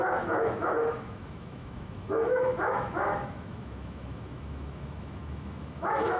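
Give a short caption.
A dog barking off and on in about six short bouts, each a quick run of barks.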